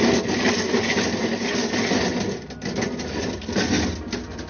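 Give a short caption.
A coil of quarter-inch copper tubing being unrolled across a freezer's aluminium liner.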